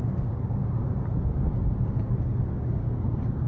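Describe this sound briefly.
Steady low mechanical hum and rumble, with a few faint clicks.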